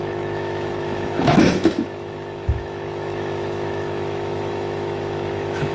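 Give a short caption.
Aquarium pump humming steadily, a buzz with many even overtones. A few short knocks and taps break in.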